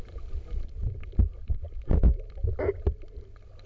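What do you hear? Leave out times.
Muffled underwater sound from a camera held by a diver gathering sea urchins.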